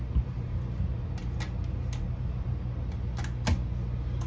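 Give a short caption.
Small clicks and taps of fiber-splicing tools being handled.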